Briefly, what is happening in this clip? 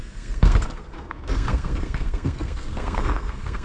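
Mountain bike riding down a snowy trail: tyres hissing and crunching through snow, with the bike rattling and knocking over rough ground. A steady low rumble of wind runs on the microphone throughout.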